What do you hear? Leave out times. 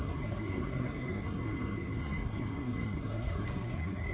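Boeing 767-300ER's twin General Electric CF6-80C2 turbofans at takeoff thrust, heard from inside the cabin during the takeoff roll and initial climb.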